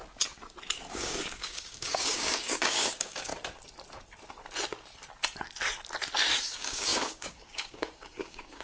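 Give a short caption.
A person biting into braised lamb ribs, tearing meat off the bone and chewing with the mouth open, in irregular bursts of smacking and crunching.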